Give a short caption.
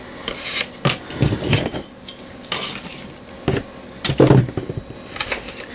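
A steel ruler and card stock being handled on a cutting mat: paper rustling, with a few sharp metallic knocks and clatters.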